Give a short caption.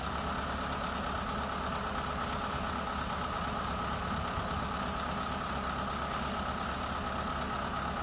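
Small farm tractor's diesel engine idling steadily, with a constant high whine over the engine note.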